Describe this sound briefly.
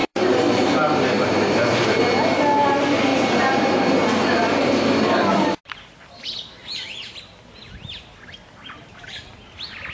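Birds chirping in many short, rapid calls over a quiet outdoor background.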